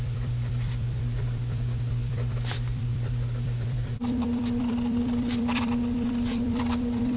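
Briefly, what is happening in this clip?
Fountain pen nib scratching faintly across notebook paper in short strokes as cursive words are written, over a steady low hum.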